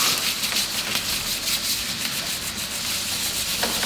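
Alloy wheel rims being sanded by hand with abrasive paper: a scratchy rubbing made of repeated strokes, with a short tap near the end.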